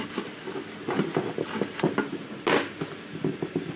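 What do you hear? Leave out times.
Handling noise of a small circuit board and other objects being set down and moved about on a plastic tabletop by hand. It is an irregular run of light clicks and taps.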